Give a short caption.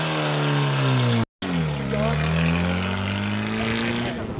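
1990 Ford Escort Pony's four-cylinder engine revving as the car pulls away and drives past.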